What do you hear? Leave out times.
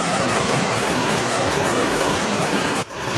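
Swollen, muddy floodwater of a river in spate rushing past in a steady, unbroken wash of noise.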